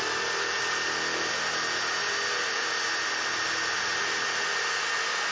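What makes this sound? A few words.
power tool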